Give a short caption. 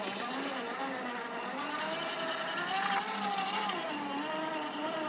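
Electric motor and gear drivetrain of an RC4WD Trail Finder 2 scale crawler whining as it climbs rock, the pitch rising and falling with throttle and load.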